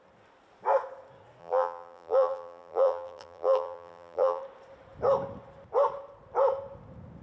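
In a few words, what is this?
dog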